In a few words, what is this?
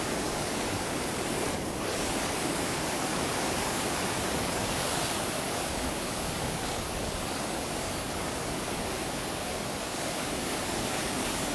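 ocean waves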